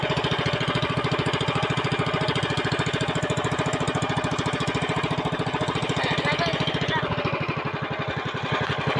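Outrigger fishing boat's small engine running steadily under way, with an even, rapid firing beat. Spray and water rush past the hull, and the engine dips slightly for a moment near the end before picking up again.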